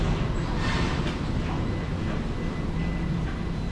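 Steady low rumble in a tiled indoor corridor, with a thin steady high tone and a few soft, irregular taps.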